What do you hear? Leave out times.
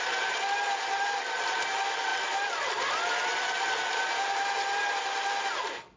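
Electric burr coffee grinder motor running as it grinds coffee into an espresso portafilter: a steady whine.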